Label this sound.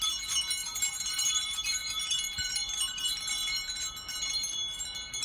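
wind chimes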